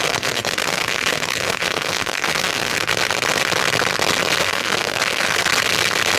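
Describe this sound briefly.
A hanging roll of 1.5-inch Tai Chi flash firecrackers going off.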